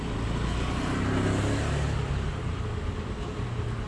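Motor scooter's small engine passing close by, growing louder to a peak about one and a half seconds in, then fading as it goes past.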